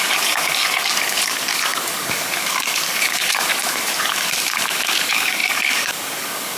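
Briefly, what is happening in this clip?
Dog eating kibble and wet food from a bowl.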